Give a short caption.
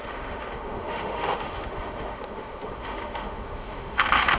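Skis sliding and scraping over the packed snow of a surface-lift track while being towed uphill.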